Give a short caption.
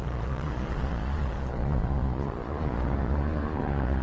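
City street traffic noise: vehicle engines running with a steady low rumble.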